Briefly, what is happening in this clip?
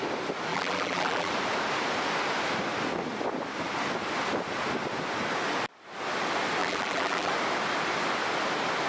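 Large waterfall: a steady, loud rush of falling water.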